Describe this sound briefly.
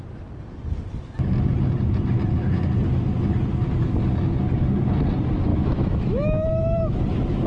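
Roller coaster car running along its steel track, heard from on board.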